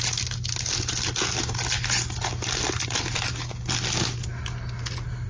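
Topps Chrome baseball card pack wrapper crinkling and tearing as it is opened by hand: a dense crackle that dies down about four seconds in, over a steady low hum.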